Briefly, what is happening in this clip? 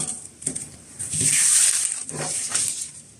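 Tarot cards being swept up and gathered into a deck on a cloth-covered table: soft sliding and light taps.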